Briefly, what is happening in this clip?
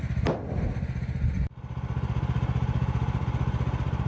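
Woodland Mills HM126 sawmill's Kohler engine running steadily, not cutting, with a few light knocks of a board being handled.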